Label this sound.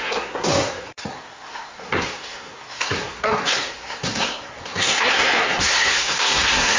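impacts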